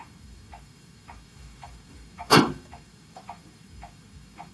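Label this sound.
ticking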